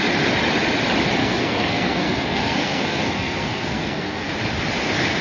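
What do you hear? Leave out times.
Sea surf breaking on a rocky shoreline: a continuous rushing wash that swells and eases as each wave comes in, with some wind on the microphone.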